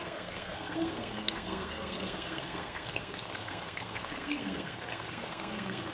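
Pork belly and taro simmering in sauce in a wok, a steady bubbling hiss.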